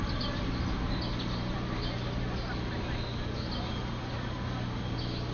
Dalongdong Baoan Temple, Taipei City - temple fair
Walking in the temple, Traffic sound, sound of birds
10 April 2017, 15:54